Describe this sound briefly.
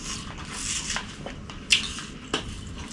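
Close-miked eating sounds: wet chewing and lip smacks with many scattered sharp clicks.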